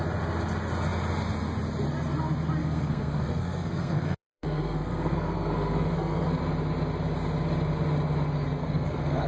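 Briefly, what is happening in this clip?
John Deere tractor's diesel engine running steadily, heard from inside the cab while driving.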